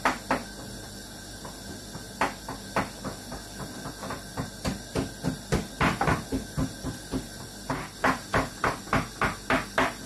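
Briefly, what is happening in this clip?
Oiled hands patting and pressing dough thin across an upturned steel tray, giving a run of sharp taps and slaps.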